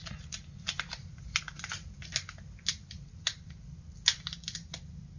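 Foil wrapper of a Pokémon card booster pack crinkling and crackling in irregular sharp snaps as it is worked at and torn open; the pack is stubborn and hard to open.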